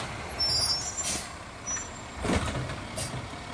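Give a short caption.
Mack LR garbage truck's engine running as the truck pulls up to the curb.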